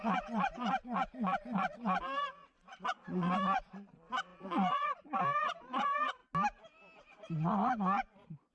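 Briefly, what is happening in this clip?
Loud, rapid Canada goose honks and clucks.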